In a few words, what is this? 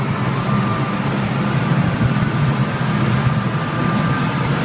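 wheel loader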